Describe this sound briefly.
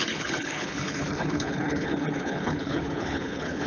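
Chain-driven twin-disc lime spreader running while spreading lime: its roller-chain drive and spinning spreader discs rattle and clink steadily, with an Ursus tractor's diesel engine running underneath.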